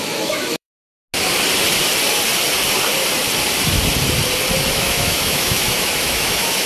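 Heavy tropical downpour with strong wind: a loud, steady hiss of rain. It drops out briefly about half a second in, returns louder, and a low rumble rises around three and a half to four and a half seconds in.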